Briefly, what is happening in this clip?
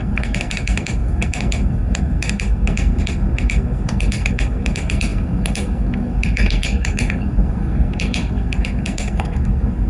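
Small plastic clicks in short quick runs of three to six, repeating with pauses between: the controls of a handheld two-way radio being worked while it is set up.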